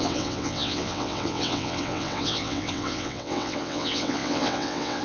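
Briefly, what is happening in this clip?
Steady trickling water with sparse, short, faint chirps from small aviary birds.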